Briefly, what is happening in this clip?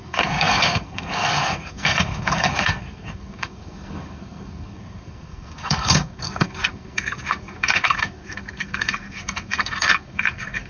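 3D-printed plastic parts being handled on a tabletop: scattered clicks, taps and short scrapes as pieces are fitted together, slid apart and set down.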